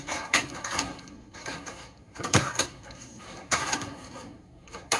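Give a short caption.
Hand snips cutting through chicken wire.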